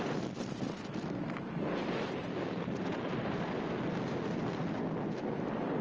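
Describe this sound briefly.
Wind buffeting the microphone of a pillion passenger on a moving motorbike taxi, over the bike's engine and the surrounding city traffic.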